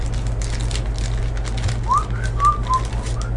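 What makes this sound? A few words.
whistling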